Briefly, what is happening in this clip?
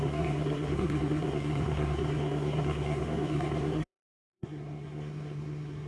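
Mercedes-Benz C63 AMG's 6.2-litre M156 V8 starting up: a short crank.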